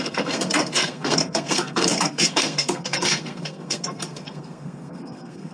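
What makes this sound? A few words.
boiler parts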